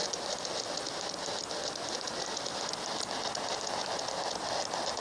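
Ghost box (spirit box) scanning through radio stations: a steady static hiss with rapid, irregular clicks, several a second.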